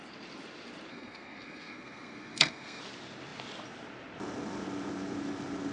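Low wash of wind and water noise at the waterside, broken about two seconds in by one sharp click. About four seconds in, a steady low mechanical hum sets in and holds.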